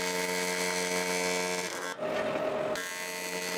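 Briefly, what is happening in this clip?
AC TIG welding arc on aluminium from an Everlast Hurricane 220 MTS-C, a steady buzz over hiss.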